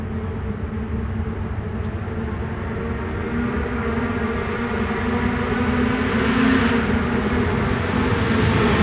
Brands Hatch GP Circuit, West Kingsdown, Longfield, United Kingdom - british superbikes 2002 ... 125 ...
british superbikes 2002 ... 125 qualifying ... one point stereo to minidisk ...
England, United Kingdom, 15 June 2002